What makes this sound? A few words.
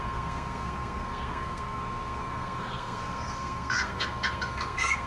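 voices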